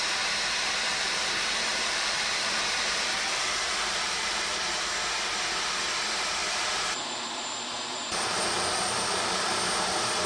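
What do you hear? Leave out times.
Homemade jet engine running at high speed: a loud roar of rushing exhaust under a piercing turbine whine.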